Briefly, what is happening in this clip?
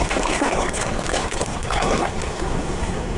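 Creek water trickling and pouring at a beaver dam, with scattered small splashes and ticks.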